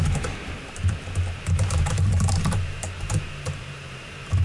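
Typing on a computer keyboard: an irregular run of keystrokes, each a sharp click with a dull thud under it.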